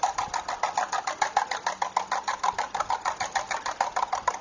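Two eggs being beaten briskly in a bowl to blend them, the utensil clicking against the bowl in a fast, even rhythm of about ten strokes a second. The beating stops near the end.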